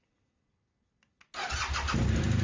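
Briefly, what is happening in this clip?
BMW R1200GS boxer twin on its stock silencer: a few faint clicks.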